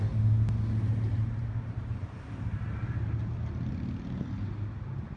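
Diesel train engine running, a steady low drone that slowly fades.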